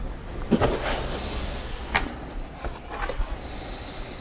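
Long cardboard rifle shipping box being opened by hand: the lid is lifted and the cardboard scrapes and rustles, with a few sharp taps and knocks.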